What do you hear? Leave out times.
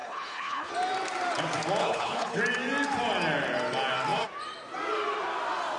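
Live high school basketball game in a gym: a ball bouncing on the hardwood floor, sneakers squeaking, and players and spectators shouting. The sound rises in two louder, busier stretches.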